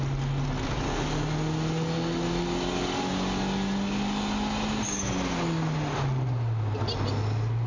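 LS/VTEC turbocharged Acura Integra's four-cylinder engine heard from inside the cabin while driving. From about half a second in it pulls with a steadily rising pitch for about four seconds, then the pitch falls away as the throttle is lifted, with a brief high chirp as it lets off.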